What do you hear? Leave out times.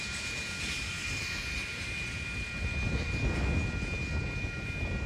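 Freight train of covered hopper cars rolling past: steady rumble and clatter of steel wheels on the rails.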